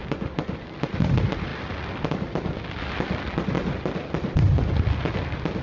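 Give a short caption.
Aerial fireworks display.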